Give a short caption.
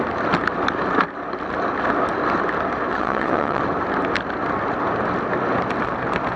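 Steady hiss of a bicycle rolling on rain-soaked pavement, mixed with wind on the microphone and passing traffic. Scattered sharp clicks and rattles come from bumps.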